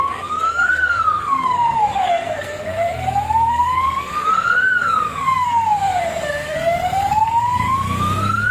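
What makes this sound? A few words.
siren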